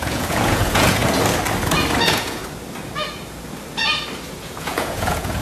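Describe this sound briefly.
Caged Gouldian finches chirping over and over in short, high notes.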